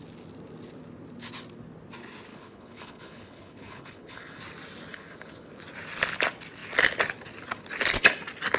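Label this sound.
slime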